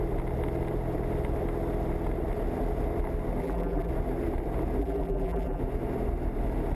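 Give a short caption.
Cessna 182's piston engine and propeller running steadily at takeoff power through the ground roll on a grass strip and into the climb-out.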